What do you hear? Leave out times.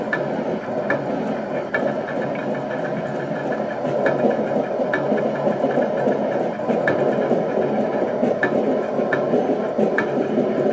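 Portable 15-inch cutting plotter cutting a rubber sandblast stencil: its motors whir steadily as the head and rollers move the material, with frequent short clicks throughout.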